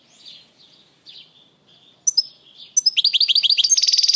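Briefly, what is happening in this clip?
European goldfinch singing.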